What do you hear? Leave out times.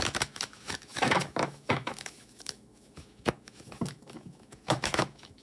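Tarot cards being shuffled and handled: irregular runs of quick card slaps and rustling.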